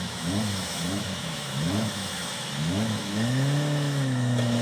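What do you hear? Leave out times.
Off-road 4x4 engine revving hard over and over, its pitch swinging up and down repeatedly as the vehicle strains to drive through deep mud.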